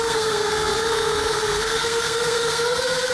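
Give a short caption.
Hexacopter's brushless motors and propellers whining steadily in flight, the pitch wavering gently up and down with the throttle, heard from a camera mounted on the frame.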